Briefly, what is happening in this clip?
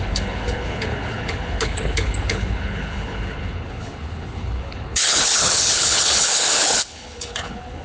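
Oxy-fuel torch flame hissing as it heats a seized mechanical brake part on a tractor red-hot.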